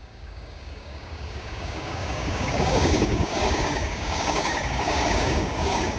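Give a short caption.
Stainless-steel double-deck electric passenger train approaching and passing close by, growing louder.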